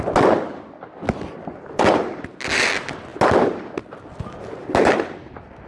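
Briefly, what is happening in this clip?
Fireworks going off.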